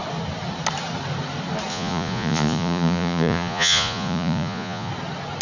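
Computer mouse clicking: about five single clicks spaced roughly a second apart, the loudest about three and a half seconds in, over a faint low hum.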